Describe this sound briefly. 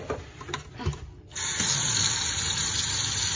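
A few light knocks and clicks.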